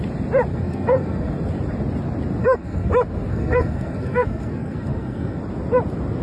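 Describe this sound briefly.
A dog barking at play: about eighteen short, fairly high-pitched barks, some single and some in quick runs of two or three.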